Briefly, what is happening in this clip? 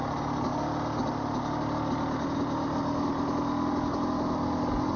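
Kawasaki KX100 two-stroke dirt bike engine running at a low, steady speed, with little change in throttle.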